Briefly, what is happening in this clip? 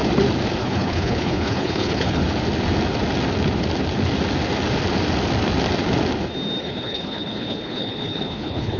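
Heavy rain pelting a car's roof and windshield, heard from inside the car as a dense, steady hiss.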